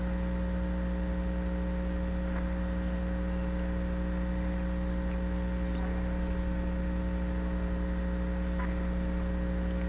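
Steady electrical mains hum, with a few faint ticks.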